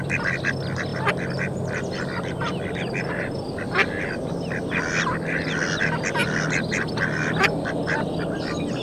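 Several ducks quacking, many short calls overlapping in a continuous chatter, which cuts off suddenly near the end.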